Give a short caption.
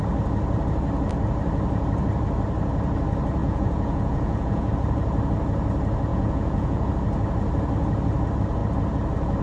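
Diesel semi-truck engine idling steadily, heard from inside the cab.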